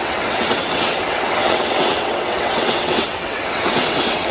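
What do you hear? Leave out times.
Freight train's container wagons rolling past at close range: a steady rumble of steel wheels on the rails, with a continuous clickety-clack of wheels over the track.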